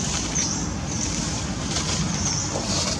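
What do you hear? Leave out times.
Outdoor forest ambience.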